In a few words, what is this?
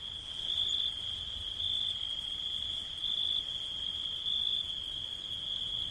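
cicada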